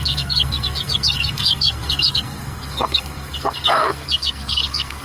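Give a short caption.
Young chicks peeping in a rapid, continuous stream of short, high, falling calls, with a mother hen clucking low now and then among them.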